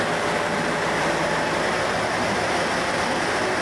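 Aizu Railway AT-750 series diesel railcar standing at the platform, its idling engine and roof air-conditioning units giving a loud, steady running noise with a faint low hum.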